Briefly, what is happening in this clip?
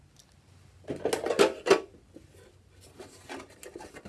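Hands handling plastic makeup cases over glass trays: a few sharp clicks and taps.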